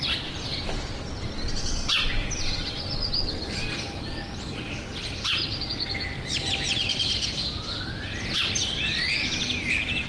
Plaza del Azulejo, Humanes de Madrid, Madrid, España - Festín sonoro de aves
Amaneciendo en Humanes de Madrid, se oyen diferentes especies de gorriones; común, moruno, molinero...también tórtola turca y estornino negro. A lo lejos se oye el rodaje del tractor de una obra y de mas lejos aun el paso de un avión, también en un primer plano aparece el ronroneo de mi gato mirando a todos los pajarillos revolotear cerca, se escucha también el aleteo de un pájaro pasando cerca con el movimiento de las alas, se pueden escuchar sus plumas en movimiento como un rasguido, todo un festín sonoro. Captura de sonido con grabadora ZOOM h1n
Comunidad de Madrid, España, 14 March 2020, 07:20